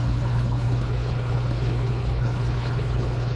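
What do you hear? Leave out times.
Steady low mechanical hum with an even hiss above it, unchanging throughout.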